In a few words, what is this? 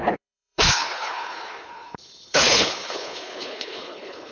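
rifle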